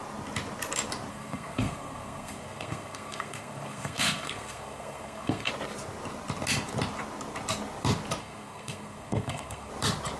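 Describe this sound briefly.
K'nex plastic rods snapping into their connectors, with pieces clicking against each other, in irregular sharp clicks.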